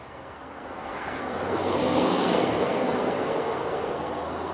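A road vehicle passing close by on the highway: tyre and engine noise swells to a peak about two seconds in, dropping in pitch as it goes past, then slowly fades.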